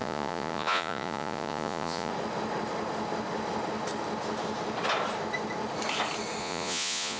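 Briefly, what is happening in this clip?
Diesel locomotive running steadily as it slowly shoves a tank car.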